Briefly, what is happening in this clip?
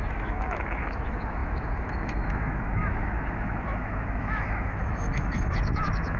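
Scattered calls of waterfowl and gulls, with Canada geese honking among them, over a steady low rumble.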